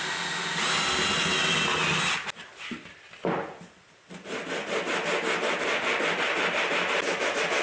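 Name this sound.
drill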